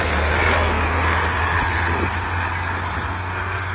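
Heavy truck's diesel engine pulling hard uphill under the load of an excavator on its trailer: a steady low drone with a broad rushing hiss.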